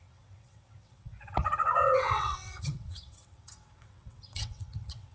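A young chicken gives one short call about one and a half seconds in, right after a sharp knock. Scattered sharp clicks and knocks follow from handling of the wooden-framed wire cage.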